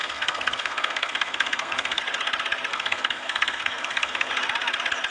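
Toy tractor driving, its small electric motor and plastic gears giving a steady, fast rattling buzz.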